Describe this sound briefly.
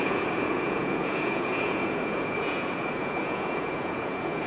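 Metrowagonmash 81-765.4 "Moscow-2019" metro train standing at a platform.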